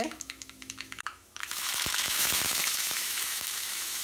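A few clicks in the pan, then about one and a half seconds in, loud sizzling starts suddenly as chopped onion goes into hot oil with frying dry red chillies in an iron kadai. The sizzling carries on with scattered crackling pops.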